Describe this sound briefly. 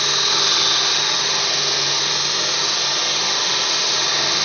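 A 2x42 belt grinder running and grinding metal on its abrasive belt: a steady motor hum under a high, even hiss of the belt against the workpiece.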